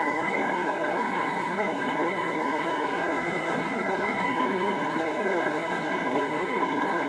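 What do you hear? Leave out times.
A 1-inch-scale ride-on GP-20 model locomotive running as it backs along the track: a steady engine-like drone with several constant whining tones over it.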